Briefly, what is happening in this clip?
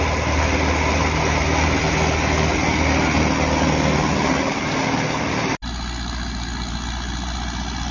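Solis 5724 tractor's diesel engine running steadily while it pulls an 18-disc harrow through the field.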